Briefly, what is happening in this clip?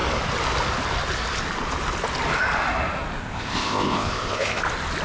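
Small waves of shallow surf washing in over wet sand, with scattered clicks and scrapes from a long-handled metal sand scoop digging through the sand and shells.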